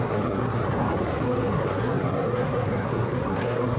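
A steady, unchanging low hum with a faint buzzing tone in it, no speech.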